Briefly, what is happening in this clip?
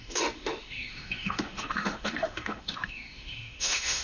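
Small metal tool scooping and scraping wet cement mortar on a wooden board and dropping it into a miniature tin bucket: irregular short wet scrapes and clicks.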